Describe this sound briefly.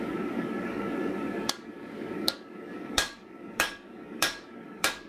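Hammer blows on a red-hot steel bar lying on an anvil. The blows come in runs.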